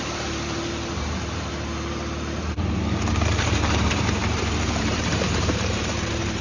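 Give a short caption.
Concrete mixer truck running at the rear with its drum turning: a steady diesel engine rumble under a wide rushing noise.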